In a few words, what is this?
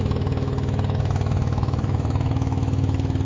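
boat engine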